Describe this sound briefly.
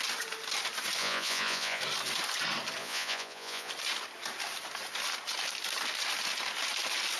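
German shepherd puppies whimpering, with a few short rising squeals and a low coo-like whine, over a constant crackle of small clicks.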